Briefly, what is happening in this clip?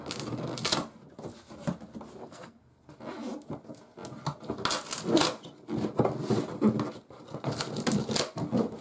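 Cardboard box being opened by hand: the taped top flaps are pulled apart and folded back, giving irregular scraping, rustling and sharp crackling of cardboard and tape.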